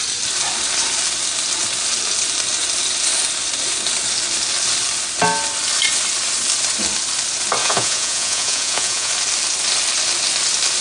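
Chicken breast pieces sizzling steadily in hot oil in a nonstick skillet, with a couple of light clinks of metal tongs against the pan about halfway through.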